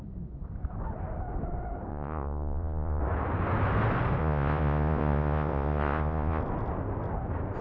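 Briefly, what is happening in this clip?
Wind and propeller wash buffeting the microphone of a camera riding on a radio-controlled plane in flight.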